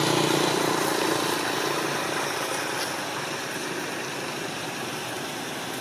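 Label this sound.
vehicle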